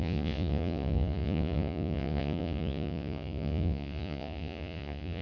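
Mountain bike riding over a dirt singletrack, picked up by a GoPro carried on the ride: a steady low rumble of tyres and wind on the microphone, with a few small rattles and clicks.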